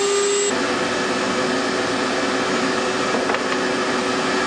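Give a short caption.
Router table running with a dovetail bit as an oak workpiece is fed along the fence, trimming the dovetail tail to fit.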